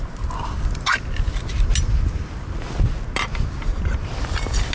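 Camp cooking gear being handled on a small metal table: a few sharp clicks and light clinks of a lid and a tin can being picked up and set down, over a steady low rumble.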